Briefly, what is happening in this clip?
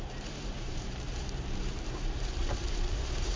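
Car driving on a wet road in rain: steady tyre and road noise.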